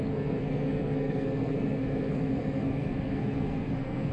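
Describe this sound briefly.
Snowplow vehicle's engine running steadily.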